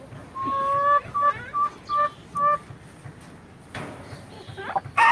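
Chickens calling: a held note, then four short calls, then a loud fast run of clucks near the end.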